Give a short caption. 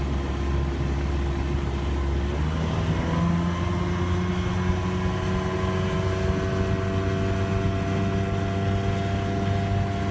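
1975 Evinrude 70 hp two-stroke outboard motor running with the boat under way.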